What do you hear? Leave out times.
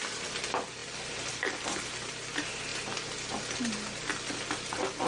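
Chicken breast strips frying in a little olive oil in a stainless steel skillet, a steady sizzle, with a few light knocks.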